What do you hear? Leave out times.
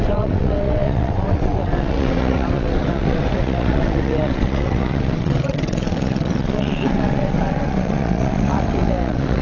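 A man talking in spurts over a steady low rumble of vehicle engines and traffic.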